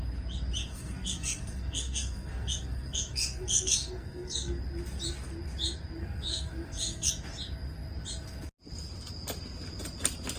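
Young birds chirping rapidly and repeatedly, about two or three high chirps a second: begging calls of hungry nestlings. The chirping stops after about seven and a half seconds, and after a sudden break a few faint clicks follow.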